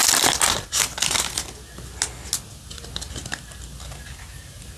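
Foil wrapper of a Yu-Gi-Oh! booster pack crinkling as it is torn and pulled open, loud for about the first second and a half. After that only a few faint clicks.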